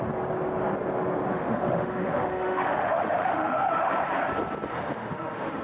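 Jet engine noise from a U.S. Air Force Thunderbirds F-16 fighter flying past, a steady roar that swells about two and a half to three and a half seconds in and then eases.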